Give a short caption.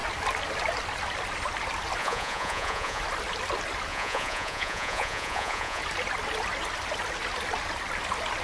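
Steady, even rush of running water like a flowing stream, with a few small splashes standing out now and then.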